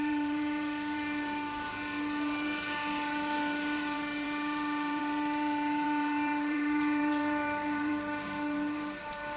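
Rubber strainer machine running: its electric motor and hydraulic unit give a steady hum with a whine of several pitches over it. The sound dips slightly near the end, with a couple of light clicks.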